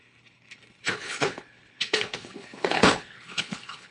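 Cardboard packaging sleeve being pried and pulled off a plastic tool case: an irregular run of rustling, scraping and crackling noises, starting about half a second in.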